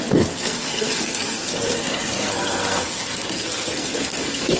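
Steady rushing background noise, with a few short clicks and rustles as food and a plastic bag are handled, the sharpest right at the start and one just before the end.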